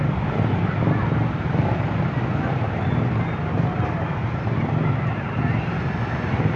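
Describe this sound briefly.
Engines of motorcycles and other vehicles in dense, slow-moving traffic, running steadily, with crowd voices mixed in.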